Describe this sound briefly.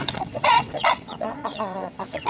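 A flock of chickens and roosters clucking and calling.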